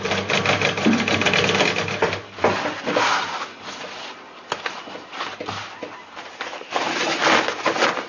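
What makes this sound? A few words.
sewing machine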